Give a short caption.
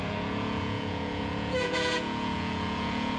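Diesel engine of a pulling truck running hard at steady high revs.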